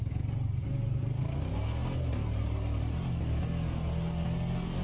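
Off-road buggy's engine running as the buggy drives, a loud, steady low drone.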